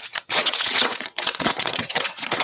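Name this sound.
card pack wrapper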